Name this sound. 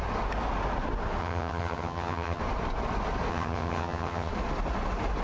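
car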